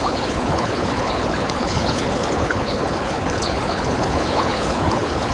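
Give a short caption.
Creek water flowing and splashing over rocks in a steady rush.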